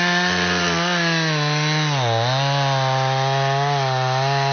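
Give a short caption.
Buffalo Sportsman Series 52cc two-stroke chainsaw running at full throttle while cutting into a tree trunk, its engine pitch wavering and sagging as the chain bites under load.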